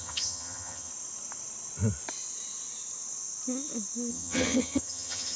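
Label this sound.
axe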